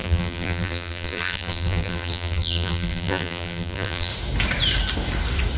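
Tropical forest ambience: a steady, high-pitched insect drone, with a bird giving a short falling call twice and a few faint footsteps on the trail.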